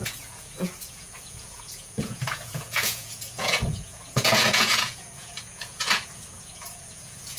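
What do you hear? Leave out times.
A cowshed floor being cleaned of cow dung with a broom and water.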